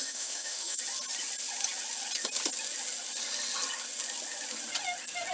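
Meat patties sizzling in hot oil in a grill pan, a steady hiss, with a few light clicks of metal tongs against the pan as they are turned.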